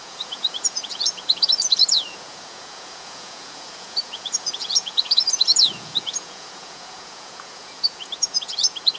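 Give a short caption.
European goldfinch singing.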